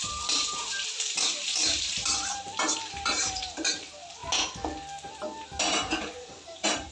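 Grated ginger and whole spices frying in hot oil in a kadai, sizzling steadily while a metal spatula stirs and scrapes across the pan in a dozen or so sharp strokes. This is the tempering (phoron) for dal. The sizzle settles down over the seconds.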